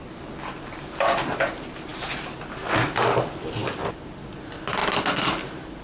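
Knife and hands working a whole carp on newspaper: three short bursts of scraping, rustling and crackling as the fish is turned and cut, the last one longer, about four and a half seconds in.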